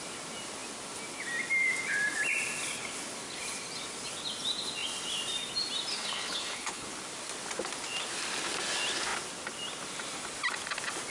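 A songbird sings in short, quick warbling phrases, three bouts spread over the stretch, over a steady outdoor hiss. A few sharp clicks come about eight and again about ten and a half seconds in.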